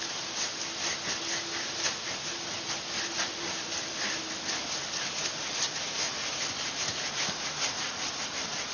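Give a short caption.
Rubber grooming brush rubbed in rapid back-and-forth strokes through a short-haired pit bull–boxer dog's coat, making a soft scratchy rustle. A steady high insect buzz runs underneath.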